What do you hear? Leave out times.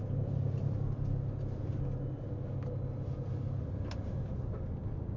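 Tour coach running on the road, heard from inside the passenger cabin.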